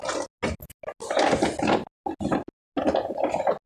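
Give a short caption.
Hands working a cord strung with beads close to the microphone: faint, uneven rustling and handling noise in short bursts.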